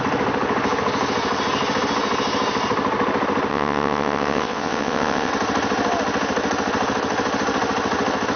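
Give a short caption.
ATV (quad bike) engines running at a steady speed, one of the quads stuck in deep mud with its wheels churning.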